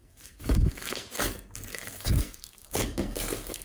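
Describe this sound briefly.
A large mass of slime mixed with clay and floam beads being squeezed, stretched and pressed by hand: an irregular run of sticky clicks, pops and crackles, with a few louder pops along the way.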